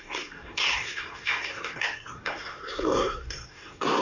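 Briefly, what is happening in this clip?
Eating by hand: fingers squelching and mixing rice and chicken curry on a plate, with chewing and lip smacks, in irregular short bursts.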